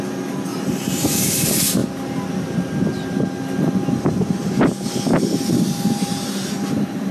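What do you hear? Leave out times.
Electric suburban train standing at a platform with a steady hum.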